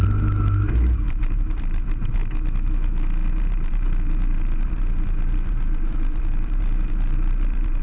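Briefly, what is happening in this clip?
Kawasaki ZX-10R sportbike's inline-four engine running steadily at low speed, a continuous low rumble.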